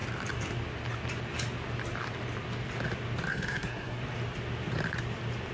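A poodle chewing and gnawing on a raw cucumber: faint, irregular wet crunches, with one louder crunch about four and a half seconds in.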